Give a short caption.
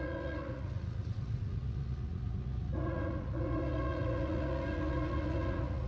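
CSX freight train's lead diesel locomotive sounding its air horn, a chord of several tones, in a series of blasts, some long and some shorter, as it approaches. Under the horn, the low rumble of the engines and wheels grows slightly louder.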